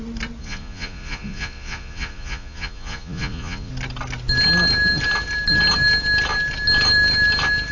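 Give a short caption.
Steady, rapid, even ticking like a clock.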